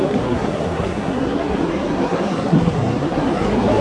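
Ocean surf washing up on a sandy beach in a steady wash, with wind buffeting the microphone.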